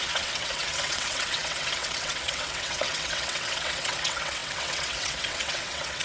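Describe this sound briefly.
Coated pork tenderloin pieces deep-frying in hot oil in a stainless steel pan: a steady sizzling bubble that eases slightly as it goes.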